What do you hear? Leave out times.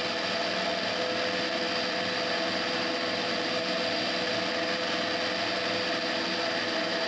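Tetras ultralight aircraft in cruising flight: the engine and propeller drone steadily at constant power, mixed with rushing wind noise over the externally mounted camera.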